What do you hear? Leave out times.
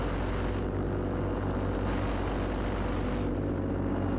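Parajet Maverick paramotor's Vittorazi Atom 80 single-cylinder two-stroke engine driving its propeller in flight, running steadily.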